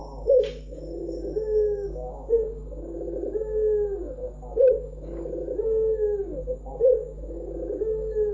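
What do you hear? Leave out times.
Caged Barbary dove (puter) cooing.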